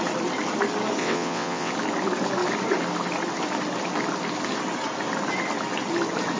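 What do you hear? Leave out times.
Creamy paneer gravy thinned with milk simmering in a frying pan: a steady bubbling with many small pops.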